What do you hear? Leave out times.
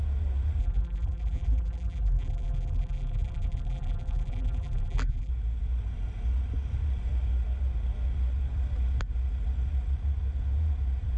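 Scooter riding along at road speed: a steady, loud low rumble of wind buffeting the microphone over the engine and road noise.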